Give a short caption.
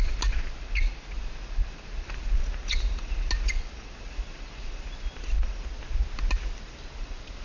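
Tennis rally on a hard court: sharp knocks of the ball off the rackets and the court.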